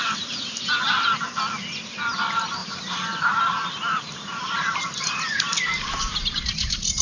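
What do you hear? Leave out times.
Waterfowl calling over and over in short bursts, with small birds chirping.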